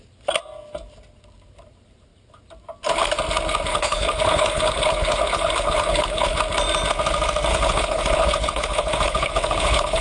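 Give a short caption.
A few light knocks and handling sounds over quiet background.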